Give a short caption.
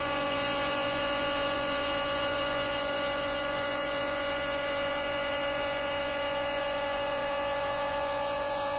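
CNC router spindle running with a steady whine while its profile bit mills the edge of a softwood door panel.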